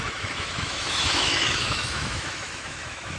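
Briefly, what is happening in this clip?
Riding a motorbike through city traffic: uneven wind rumble on the microphone over engine and road noise.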